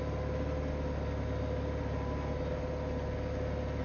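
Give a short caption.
Branson 4520 compact tractor's diesel engine running steadily while it pulls a box blade across dirt, with a steady whine over the engine note.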